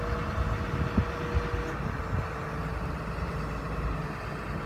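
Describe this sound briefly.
Diesel engines of heavy equipment running steadily, with a thin steady whine and a low rumble that swells now and then, as a machine is offloaded from a steel step-deck trailer.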